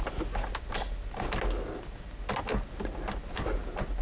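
A string of faint, irregular light clicks from the push buttons of an aftermarket switch panel being pressed repeatedly. The two-step's switch is touchy and is not latching reliably.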